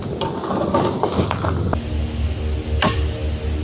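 A single sharp click about three seconds in, typical of an old side-by-side shotgun's action snapping on the primer of a 50 BMG round that fails to fire: a misfire. Fainter ticks come before it, and a faint steady hum runs from about halfway.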